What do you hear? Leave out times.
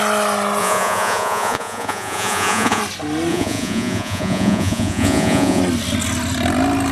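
Formula Offroad buggy's engine revving hard while it climbs a steep dirt slope with its paddle tyres spinning. The revs rise and fall over and over as the throttle is worked.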